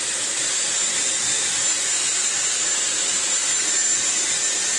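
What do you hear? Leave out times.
Dyson hot-air brush dryer running steadily close by as it rough-dries hair: a constant rush of air with a thin, high whine.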